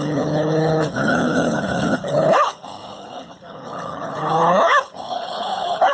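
A dog growling for about two seconds, then three short, sharp barks that rise in pitch, spaced a second or two apart.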